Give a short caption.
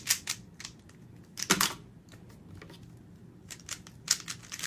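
3x3 speed cube being turned one-handed: quick runs of clicking plastic layer turns in bursts, with short pauses between them.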